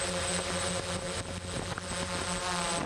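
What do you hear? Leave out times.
DJI hexacopter drone's propellers and motors buzzing in flight, with a rushing noise and a thin high whine.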